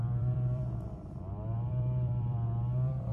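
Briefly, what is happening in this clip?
A small engine running steadily and revving up and down.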